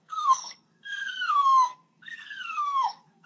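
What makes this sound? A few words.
dog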